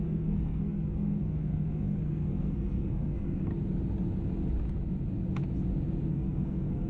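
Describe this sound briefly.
Inside an Airbus A320-214's cabin, the CFM56 jet engines and cabin systems give a steady low hum as the aircraft taxis, with a few faint clicks.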